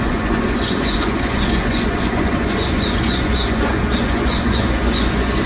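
Small birds chirping in short, high, repeated notes, faint over a low steady outdoor background.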